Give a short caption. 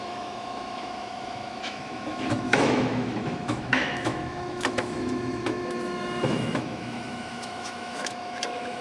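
Bluedog BMC-10 motor crushing machine running with a steady mechanical hum of several fixed tones. It is broken by about eight sharp metal clanks and knocks as a scrap electric motor is loaded into the press and its aluminium casing is cracked off the stator.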